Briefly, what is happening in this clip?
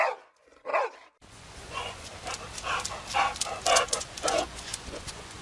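Boxer dog grumbling low.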